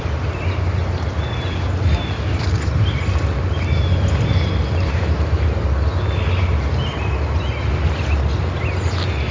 Snug Harbor
park, interior of tower